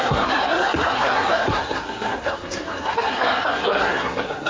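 Sitcom studio audience laughing, with a few low thumps in the first two seconds; the laughter stops abruptly near the end.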